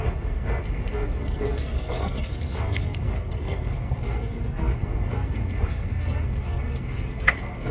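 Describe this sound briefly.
Dogs moving about on a concrete yard: many light clicks and ticks of claws and collar tags.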